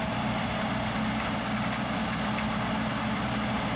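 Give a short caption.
Sakpattana KM AMT corn combine harvester running steadily while harvesting corn: a continuous engine and threshing drone with a thin high whine.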